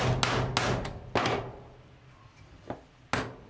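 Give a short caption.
Ball-peen hammer striking an old bearing used as a driver, pounding a new sealed wheel bearing into a Polaris Outlaw's aluminum rear carrier housing.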